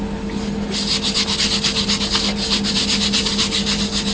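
A solvent-soaked cotton pad scrubbed briskly back and forth over an etched printed circuit board, wiping off the toner mask. The quick rubbing strokes start about a second in.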